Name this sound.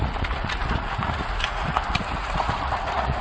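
footsteps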